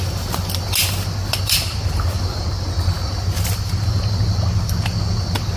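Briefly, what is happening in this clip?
Metal poles of a compact folding camp chair clicking and snapping into place as it is assembled: about five sharp clicks.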